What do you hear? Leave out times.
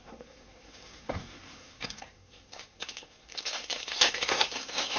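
Clear plastic being handled by hand.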